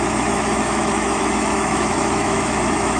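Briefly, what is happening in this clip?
Tennant 830-II street sweeper running as it drives and sweeps, its side broom brushing the pavement. The machine noise is steady.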